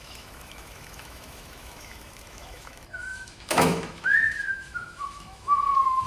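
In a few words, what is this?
whistling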